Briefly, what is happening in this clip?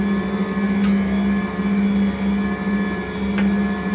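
Ankarsrum Original Assistant stand mixer running steadily, turning its stainless steel bowl of water and yeast with a steady low hum.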